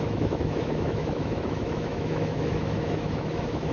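Tow boat's engine running steadily at speed, with the rush of the churning wake behind it.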